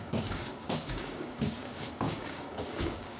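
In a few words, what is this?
knocking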